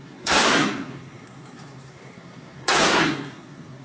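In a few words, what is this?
pistol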